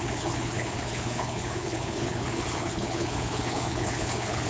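Water running steadily through an aquaponics system, an even rushing of flowing water with a low steady hum underneath.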